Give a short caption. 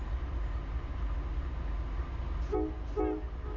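CSX diesel-electric locomotives idling with a steady low rumble.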